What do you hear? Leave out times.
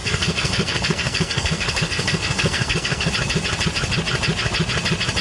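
A 5 hp single-cylinder steam engine running steadily on steam from a vertical boiler. It makes a fast, even beat of exhaust chuffs over a constant hiss of escaping steam.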